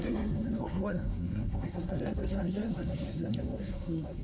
Kochel am See, Deutschland - Talfahrt mit der Herzogstand Seilbahn - in the cable car
Kurz vor Sonnenuntergang. In der Kabine dicht gedrängt Menschen aus verschiedenen Ländern. Fahrtgeräusch, Stimmengewirr, Jackenrascheln, gemeinsames Stöhnen beim Überqueren der Seilbahnstütze. Warten und Öffnen der Türen. Verabschieden. Ausgang
Descent with the Herzogstand cable car shortly before sunset. In the gondola crowded people from different countries. Riding noise, babble of voices, rustling jackets, moaning together when crossing the cable car support. Waiting and opening the doors. Goodbye. Exit.
Germany